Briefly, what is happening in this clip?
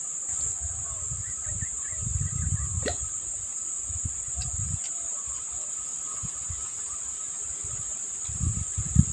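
Steady high-pitched drone of insects.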